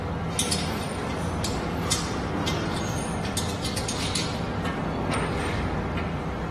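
Small scattered metal clicks and taps of bolts, nuts and washers being fitted by hand into a steel bench frame, over a steady low hum.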